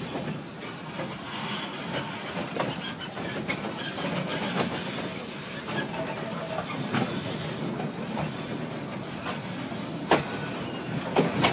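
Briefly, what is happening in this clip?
Passenger train running, heard from on board: a steady rumble and rattle of the carriage with scattered clicks and knocks.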